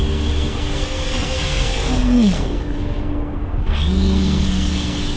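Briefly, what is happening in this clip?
Electric motor and propeller of an RC aerobatic airplane in flight, a steady whine.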